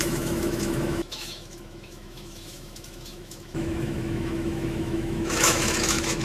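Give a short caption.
Cooking at a wok: ginger slices sizzling briefly in hot oil, clamshells clinking against each other.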